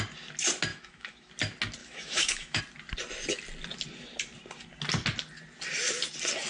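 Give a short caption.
Two people eating pieces of local rooster curry by hand: close-up chewing and biting sounds, with many scattered sharp clicks throughout.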